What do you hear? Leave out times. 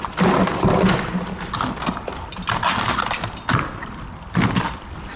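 Live blue crabs being handled one by one as they are counted: hard shells clacking and scraping against each other, with many irregular sharp knocks.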